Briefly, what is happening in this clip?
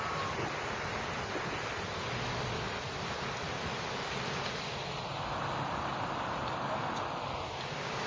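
Steady rush of ocean surf breaking on rocks, mixed with wind buffeting the microphone.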